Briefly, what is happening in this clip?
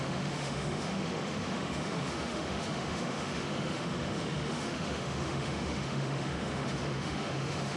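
Wood pellet mill production line running: a loud, steady machine noise with a low hum and faint scattered clicks.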